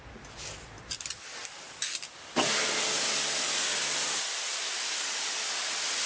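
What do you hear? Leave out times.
Pressure washer jet spraying onto a car's plastic wheel-arch liner, rinsing off the applied cleaner.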